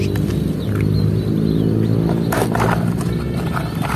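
A low, steady droning hum with a constant pitch throughout. A few knocks about two and a half seconds in, as plastic toys are handled in a tub.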